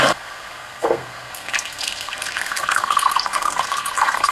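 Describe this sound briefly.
Leather strap handled on a cutting mat with two sharp knocks.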